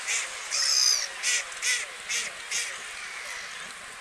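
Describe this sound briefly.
Waterfowl calling.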